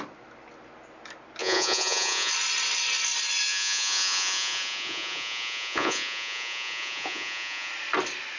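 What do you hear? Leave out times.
Radial arm saw crosscutting a 2x6 board.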